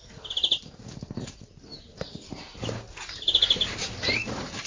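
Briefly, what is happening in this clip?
Canaries in a flight aviary fluttering their wings and giving short high chirps, scattered irregularly.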